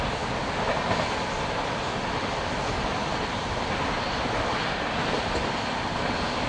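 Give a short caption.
Fast passenger train running, heard from an open coach door.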